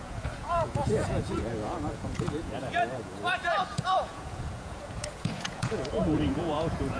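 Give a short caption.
Footballers shouting short calls to each other across the pitch.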